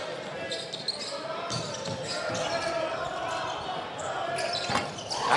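Indoor basketball game sound: a ball bouncing on the hardwood court over steady crowd noise in an arena hall. Near the end the crowd swells as a three-pointer goes in.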